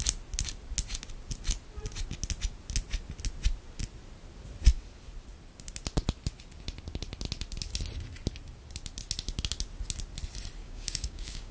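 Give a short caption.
Long acrylic fingernails rapidly tapping and scratching on a lip gloss tube held close to the microphone, a dense, continuous patter of quick, crisp clicks.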